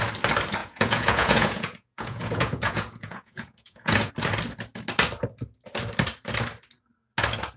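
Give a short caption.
Rapid, irregular clattering and rustling of small plastic makeup items, lipstick and lip gloss tubes, being rummaged through close to the microphone. It comes in bursts with short pauses.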